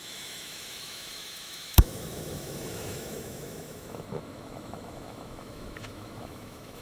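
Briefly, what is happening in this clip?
Coffee gear being handled, with knocks and rustling.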